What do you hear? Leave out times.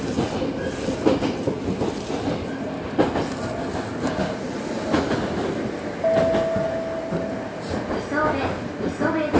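Electric commuter train running on the rails, with wheel rumble and clatter and a changing motor whine.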